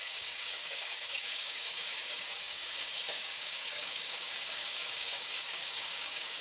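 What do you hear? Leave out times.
Anchovy fillets and a garlic clove sizzling in hot olive oil in a frying pan, a steady hiss as the anchovies melt down in the oil.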